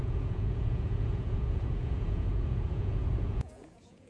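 Road noise inside a car driving on a motorway: a loud, steady, low rumble. It cuts off suddenly about three and a half seconds in, leaving faint outdoor ambience.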